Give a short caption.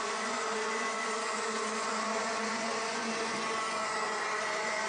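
A field of Rotax Max 125 cc two-stroke racing karts running around the circuit together, their overlapping engine notes rising and falling as the karts accelerate and brake, under a steady drone.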